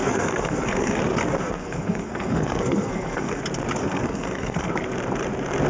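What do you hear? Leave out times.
Clods of mud and grit pattering and clattering against an off-road vehicle's windscreen and body, heard from inside the cabin over the engine's low rumble.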